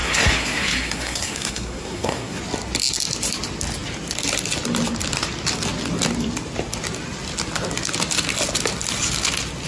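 Clear plastic shrink-wrap being peeled off a perfume box and crumpled in the hands, crinkling and crackling irregularly, with one louder crackle about three seconds in.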